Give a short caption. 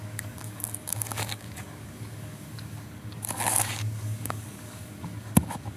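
Scattered rustling and crinkling.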